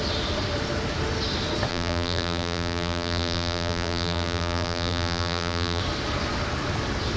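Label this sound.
ambience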